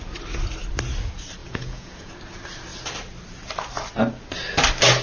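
Handling noise from a smartphone being turned around by hand: rubbing and a few light knocks on its microphone, with a sharper knock near the end.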